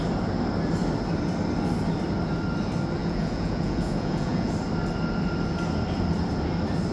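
Indoor skydiving vertical wind tunnel running at flying speed: a loud, steady rush of air and fan noise, with a faint steady high whine on top.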